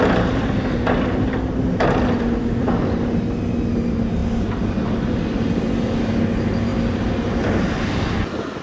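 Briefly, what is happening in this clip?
Diesel engines of hydraulic excavators running with a steady drone.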